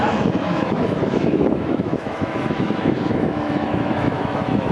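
Several radio-controlled scale models of the Fokker Dr.I triplane flying overhead, their propeller engines running together so that several engine notes are heard at once.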